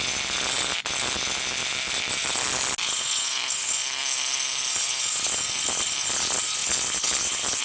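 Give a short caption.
Pneumatic needle scaler, an air hammer fitted with a bundle of steel needles, buzzing steadily against a rusty steel truck frame, breaking up loose rust and scale.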